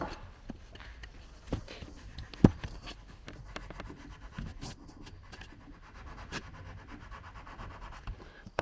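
A small blade scraping and shaving dry cane at the mouthpiece end of a Sicilian cane flute (friscalettu), cutting its windway: faint scratching and rubbing with scattered small ticks. A sharp click comes about two and a half seconds in, and a louder short knock near the end.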